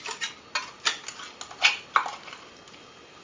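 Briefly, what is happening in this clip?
A serving utensil clinking and scraping against a glass casserole dish and a ceramic plate as portions are dished up: scattered clinks.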